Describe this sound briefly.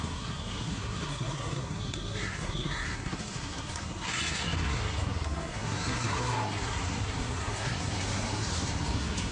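Yamaha 155 cc motorcycle engine running at idle.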